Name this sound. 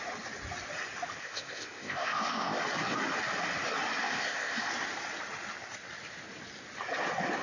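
water waves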